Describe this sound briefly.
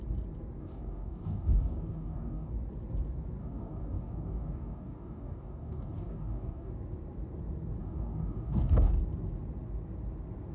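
In-cabin road and tyre noise of a Hyundai Ioniq Electric driving, with no engine sound.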